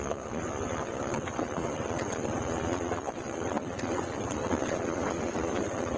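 A vehicle engine running steadily while the vehicle moves slowly over a rough, rocky dirt road, with small knocks and rattles from the bumpy ride.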